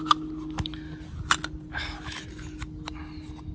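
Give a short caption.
Clicks and light crackles of a thin clear plastic blister tray and a small plastic accessory box being handled, scattered and irregular. A low steady hum lies under them.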